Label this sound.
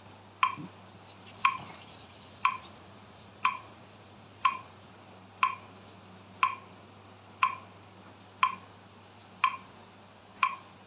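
metronome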